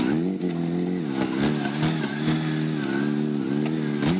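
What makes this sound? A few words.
motorcycle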